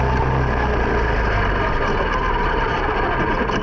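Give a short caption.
Single-cylinder engine of a quarter midget race car running steadily under way.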